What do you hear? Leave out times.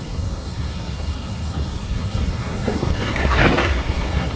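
Legs wading through shallow river water beside a kayak.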